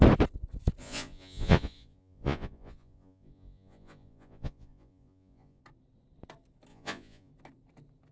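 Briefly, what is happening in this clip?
Metal clicks, clinks and knocks of a screwdriver and screw working in a printer's sheet-steel chassis.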